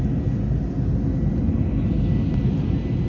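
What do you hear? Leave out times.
Steady cabin noise of an airliner in flight, heard inside the cabin at a window seat: an even low rumbling hum with a faint thin high tone above it.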